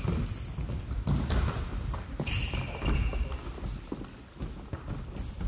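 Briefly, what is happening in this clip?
Shoes squeaking on a sports hall floor and a football being kicked and thudding, all echoing in a large hall during an indoor football game. The squeaks come again and again, short and high.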